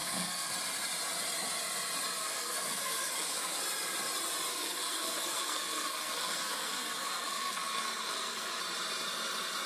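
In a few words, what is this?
steam locomotive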